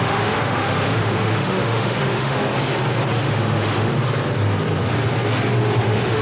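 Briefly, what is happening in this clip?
A field of dirt-track stock cars racing around an oval, their engines running hard together in a steady, loud drone. The engine notes rise and fall as the cars drive through the turns and down the straights.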